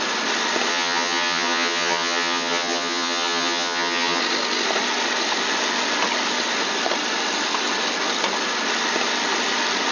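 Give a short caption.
Banknote processing and packaging machinery running, with a dense rasping rush of notes feeding through rollers.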